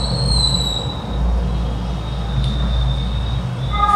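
Low, steady background hum at a low level, with a faint, thin high-pitched tone that drifts slightly and fades out about a second in.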